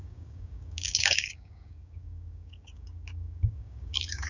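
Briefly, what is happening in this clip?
Slime being squeezed through a hand-held garlic press: a series of short squishes, about eight louder ones spread out, with quieter small clicks and ticks of the press and slime between.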